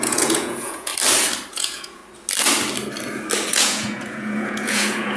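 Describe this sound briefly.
Box cutter slicing through a plastic poly mailer bag and the plastic being torn and crinkled open by hand, in about six short, sharp bursts.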